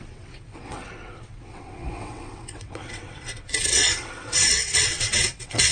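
Rubbing and scraping handling noise from an AR-15 lower receiver with its buffer tube fitted being picked up and handled in the hands, in several short bursts in the second half.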